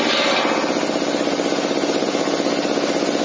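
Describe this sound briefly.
Sawmill circular saw bench ripping timber lengthwise. The blade hums steadily throughout.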